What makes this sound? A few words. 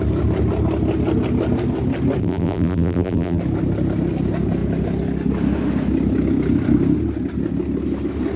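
boat engine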